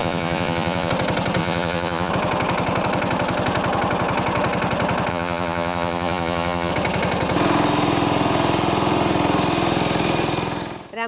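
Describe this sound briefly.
Mahindra Yuvraj 215 NXT mini tractor's 15 hp single-cylinder diesel engine running with a rapid, even chugging. The sound changes abruptly several times, as if cut between shots.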